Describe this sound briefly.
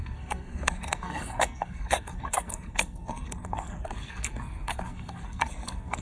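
Baby macaque chewing and smacking on grapes.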